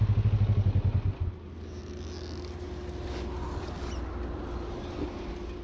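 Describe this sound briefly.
Kawasaki KLE500's parallel-twin engine running loud and steady at high revs.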